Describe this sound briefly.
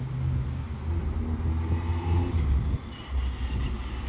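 Classic cars driving past one after another, their engines swelling and fading as each goes by.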